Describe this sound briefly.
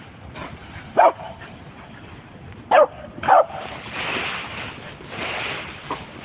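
Hunting dog barking on the chase.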